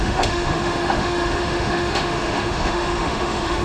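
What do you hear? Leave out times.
Truck-mounted borewell drilling rig's engine running steadily, with a few sharp metal clanks from drill pipe and bit being handled at the rig.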